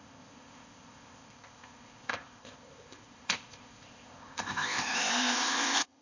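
Electric blender blending a milk and popcorn mixture: the motor starts about four and a half seconds in, its pitch rising as it speeds up, and cuts off abruptly about a second and a half later. Before it, a steady low hum with two short knocks.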